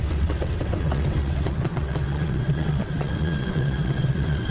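Miniature railway train running: a steady low rumble of wheels on the track with scattered clicks, and a high, steady wheel squeal that sets in and grows louder from about halfway through.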